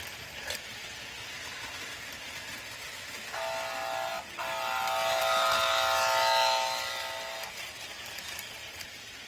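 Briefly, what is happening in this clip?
American Flyer S-gauge toy trains running on the layout track with a steady rail and motor noise.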